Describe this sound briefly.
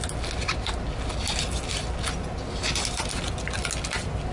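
Protective film being peeled off a laptop hard drive by hand.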